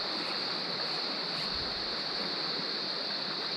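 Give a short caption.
Shallow rocky stream running over stones: a steady rush of water, with a steady high-pitched insect drone above it.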